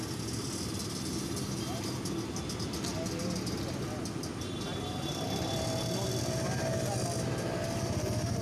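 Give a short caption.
Busy roadside street ambience: steady traffic noise with short vehicle horn toots now and then, and indistinct background voices.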